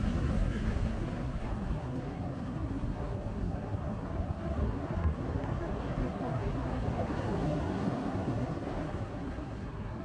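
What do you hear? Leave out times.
Ocean surf breaking and washing over a low, flat rock shelf at the water's edge, a continuous rushing wash that swells and eases as each wave comes in. Wind buffets the microphone, adding a low rumble.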